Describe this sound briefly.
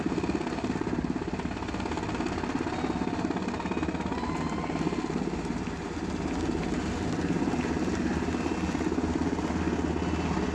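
UH-60 Black Hawk helicopter's rotor and turbine engines running steadily as it hovers.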